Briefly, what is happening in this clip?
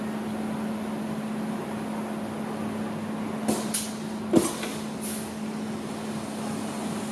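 Universal P5000 semi-automatic volumetric liquid filling machine cycling through its doses.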